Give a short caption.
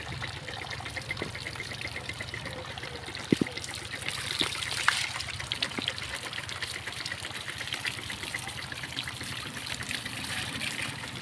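Water from a garden hose spraying and splashing over a buffalo's back and dribbling off its body into a muddy puddle.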